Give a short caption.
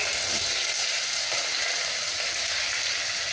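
Sliced onions dropped into hot coconut oil in a clay pot.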